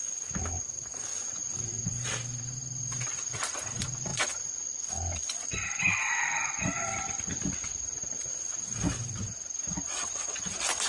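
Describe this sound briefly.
Chickens calling a few times.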